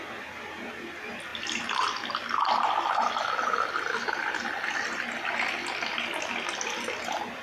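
Lemon juice poured in a thin stream into a tall drinking glass, starting with a splash about one and a half seconds in and running until near the end, the pitch of the pour rising slowly as the glass fills.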